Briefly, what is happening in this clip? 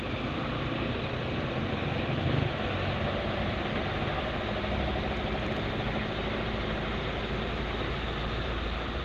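Slow city traffic heard from inside a car: steady engine and road noise from the surrounding cars and trucks.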